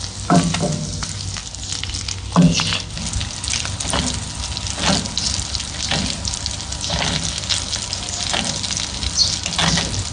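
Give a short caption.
Butter sizzling and bubbling in a frying pan.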